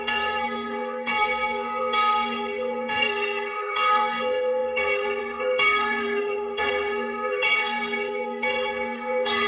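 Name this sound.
church bell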